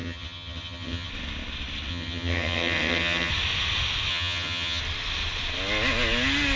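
KTM 250SX single-cylinder two-stroke engine running hard under the rider, with a raspy high-pitched note. It gets louder about two and a half seconds in, and its pitch wavers up and down twice.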